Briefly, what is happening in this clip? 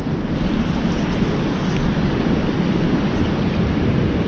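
Ocean surf washing onto the beach, with wind on the microphone adding a low rumble; a steady, unbroken noise.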